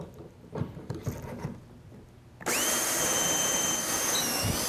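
Cordless drill boring a pocket hole through a pocket-hole jig into the board. A few knocks and clicks come first as the drill is set in the jig. About two and a half seconds in, the drill spins up and runs at steady high speed with a whine for about two seconds, its pitch dipping slightly just before it stops.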